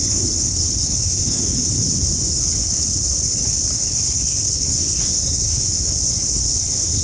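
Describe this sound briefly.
Steady, high-pitched insect chorus, a continuous unbroken drone, over a low background rumble.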